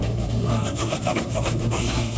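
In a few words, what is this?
paper rubbing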